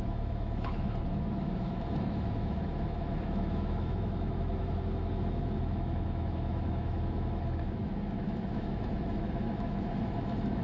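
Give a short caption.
Cessna 172's engine and propeller running steadily at low power through the landing and roll-out, heard from inside the cockpit.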